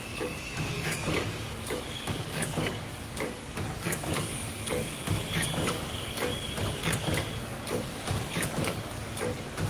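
Paper cup embossing machine running, its mechanism clicking at a regular beat of about two strokes a second over a steady motor hum. A short hiss comes near the end.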